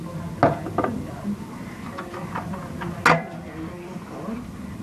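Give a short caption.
Sharp metallic clicks and knocks from a hand handling the metal case of a WWII T-19/ARC-5 aircraft transmitter, about five of them at irregular intervals.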